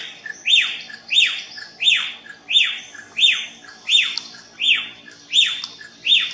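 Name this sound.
bird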